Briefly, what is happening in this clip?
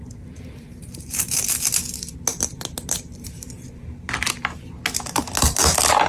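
Toy play-food fruit and vegetable halves being pulled apart at their Velcro joins.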